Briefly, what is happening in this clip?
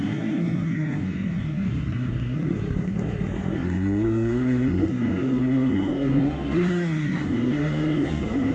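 Dirt bike engine revving hard and backing off over and over.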